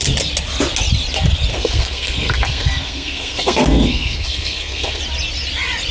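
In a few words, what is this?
excavator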